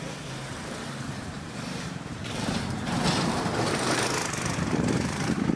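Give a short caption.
Go-kart's small engine running as it drives laps on grass, swelling louder with a rise and fall in pitch each time it passes close.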